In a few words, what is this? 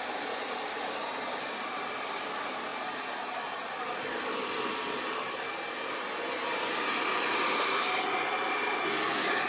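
hair dryer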